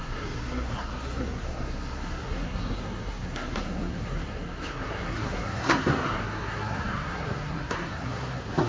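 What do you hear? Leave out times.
Steady low rumble of passing road traffic.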